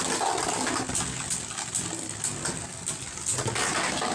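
Two Beyblade Burst Turbo spinning tops whirring in a plastic stadium, with irregular sharp clacks as they collide with each other and scrape the stadium walls and floor.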